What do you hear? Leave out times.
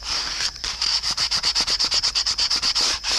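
A bone folder rubbed briskly back and forth over paper, pressing a crease into a fold.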